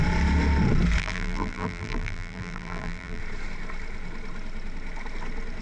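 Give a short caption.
Small Mercury four-stroke outboard running as the skiff moves through choppy sea, with water splashing and slapping against the hull.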